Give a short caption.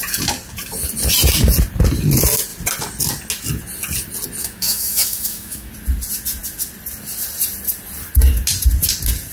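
French bulldog gnawing and chewing on a wooden ruler: irregular clicks and crunches of teeth on wood, with scraping and now and then a louder knock as the ruler moves against the floor.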